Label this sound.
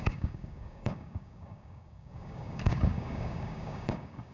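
fireworks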